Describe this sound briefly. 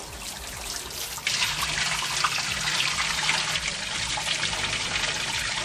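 Garden hose spray nozzle spraying water into a large metal smoker to fill its water chamber.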